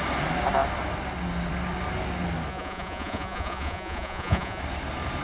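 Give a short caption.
Heavy diesel earthmoving machinery running, a bulldozer and dump trucks.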